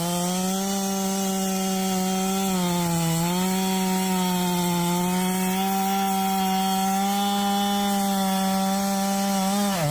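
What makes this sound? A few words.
chainsaw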